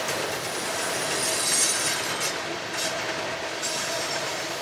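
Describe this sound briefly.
Manifest freight train of covered hoppers and tank cars rolling past at speed: a continuous clatter of steel wheels on the rails. High-pitched wheel squeal flares up several times.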